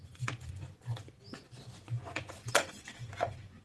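Light clicks and taps of stiff PVC plastic parts being handled and fitted together, a handful of short sharp ones with the loudest a little under three seconds in, over a steady low hum.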